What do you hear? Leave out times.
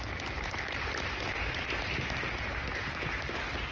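Audience applauding.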